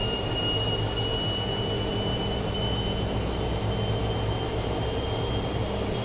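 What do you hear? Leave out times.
Bosch front-loading washing machine spinning up: the drum rumbles steadily while the motor whine climbs slowly and evenly in pitch as the spin speed rises.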